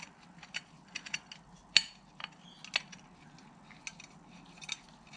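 Metal parts of a four-facet drill-grinding jig being handled and fitted together: scattered light metallic clinks and taps, the loudest a sharp knock about one and a half seconds in.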